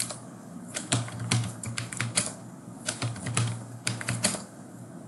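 Typing on a computer keyboard: several short runs of key clicks with pauses between them, as passwords are keyed in at a login prompt.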